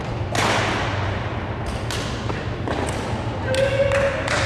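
Badminton rally: rackets hitting a shuttlecock, a series of sharp smacks, the loudest about half a second in and several more coming quicker after the middle.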